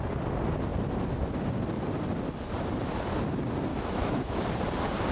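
Wind buffeting a handheld camcorder's microphone: a steady, low, rushing noise with no clear voices or events.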